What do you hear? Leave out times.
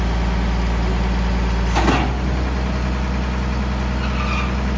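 Diesel engine of a 1996 Volvo WXLL garbage truck held at a steady raised speed while the Amrep side loader's hydraulic packer runs, with a few knocks.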